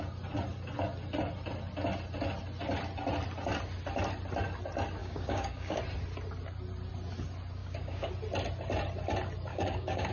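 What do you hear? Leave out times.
American Cocker Spaniel licking the nozzle of a gravity-fed water bottle on its crate, its tongue working the valve in quick clicking laps.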